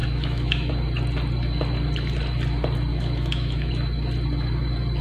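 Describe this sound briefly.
A metal spoon scoops from a ceramic bowl of rice.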